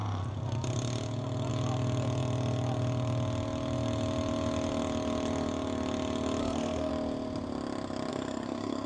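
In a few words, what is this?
lawn mower engine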